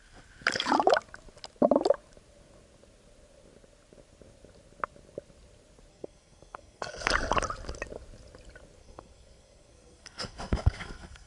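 Water sloshing and gurgling around a camera dunked for a largemouth bass's release: two quick splashes about a second apart, a muffled underwater stretch with a faint steady hum, then a longer splash midway and more splashing near the end.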